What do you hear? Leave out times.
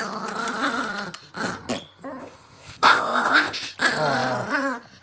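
Chihuahua growling and snarling in a string of short, wavering bouts with brief breaks between them, an angry warning.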